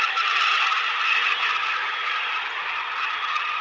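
Dassault Falcon 8X business jet's rear-mounted turbofans rushing and whining as the landing jet passes close by, with a steady whine that sinks slightly in pitch while the noise slowly fades.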